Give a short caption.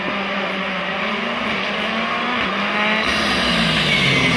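Ford Fiesta rally car's engine revving hard through the course, its pitch climbing and dropping repeatedly through gear changes and lifts.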